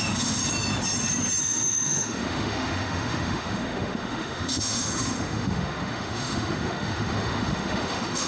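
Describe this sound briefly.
Double-stack container train rolling past: a steady rumble of well-car wheels on the rails.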